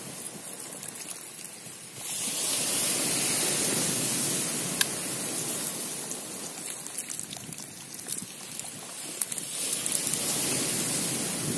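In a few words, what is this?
sea surf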